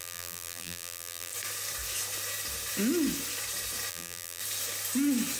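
Steady sizzling hiss of chicken wings frying in hot oil in a pan, with two short hummed "mm" sounds from someone eating, about three and five seconds in.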